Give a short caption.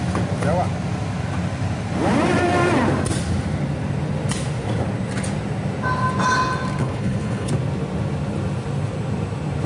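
FB1000 semi-automatic assembly machine running: a steady hum.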